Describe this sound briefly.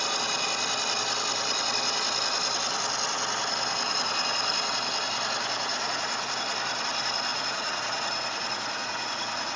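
Carbide-insert face mill on a Kearney & Trecker milling machine taking a 0.020-inch-deep cut across a raw cast iron straight-edge casting. The cut makes a steady, dense sound with several high steady whining tones over it.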